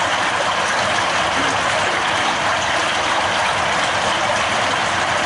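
Steady rushing of water flowing through a culvert, an even hiss with no breaks.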